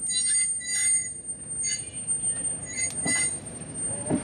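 Narrow-gauge freight train's wheels squealing against the rails in short, repeated high-pitched squeals, over the rumble of the passing wagons.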